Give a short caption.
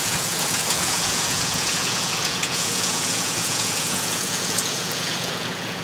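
Heavy rain falling steadily on tiled roofs and wet paving, an even hiss.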